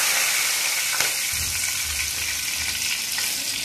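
Cumin seeds, bay leaves and whole spices sizzling in hot oil in a steel kadhai: a steady hiss that slowly eases, with a faint tick about a second in.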